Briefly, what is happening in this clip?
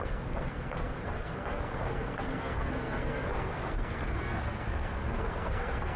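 Footsteps of a person walking at a steady pace on brick pavement, over street ambience.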